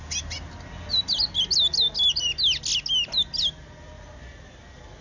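Caged songbird singing one rapid phrase of sharp, downward-sweeping notes, starting about a second in and lasting about two and a half seconds, with a few short clicks just before.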